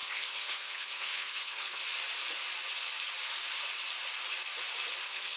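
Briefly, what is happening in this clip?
Chopped food sizzling steadily in hot oil in a large iron wok.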